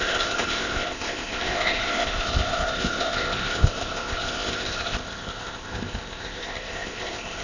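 Electric drive motor and gearbox of a 1/8-scale RC rock crawler whining steadily as it crawls over gravel. The whine fades somewhat past halfway and comes back near the end, with a couple of sharp knocks along the way.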